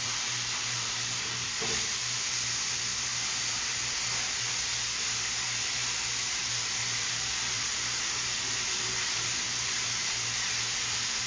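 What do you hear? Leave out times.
Food sizzling steadily in a frying pan on an electric stove, with a couple of light knocks from a utensil against the pan, over a steady low hum.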